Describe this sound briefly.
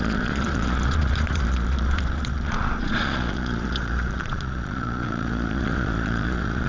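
Can-Am ATV engine running under way, heard from on board.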